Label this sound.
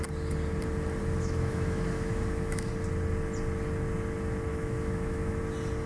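motor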